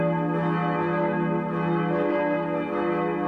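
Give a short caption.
Church bells ringing.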